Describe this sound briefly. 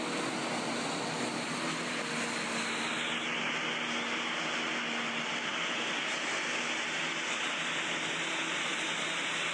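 Farm machinery at a corn silage harvest, its engine running steadily and loud. A constant hum of several tones sits over a dense hiss.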